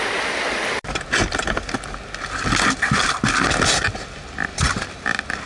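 Steady rushing noise of water or rain that cuts off suddenly about half a second in. Then comes a string of irregular clicks, knocks and rustles as fishing gear is handled beside the angler's chair.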